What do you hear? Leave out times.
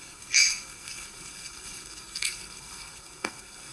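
Small sharp clicks and taps of a coin-cell battery being pried out of a Mini car key fob's holder with a small screwdriver.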